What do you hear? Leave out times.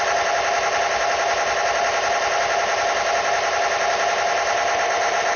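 USA Trains Docksider G-scale model steam locomotive running in place on rollers, giving a rhythmic chuff over a steady whine.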